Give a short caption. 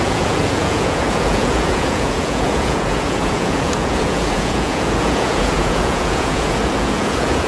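Water rushing and churning in a lock chamber as the water level is equalized for a boat to pass through the lock gate: a steady, unbroken rush.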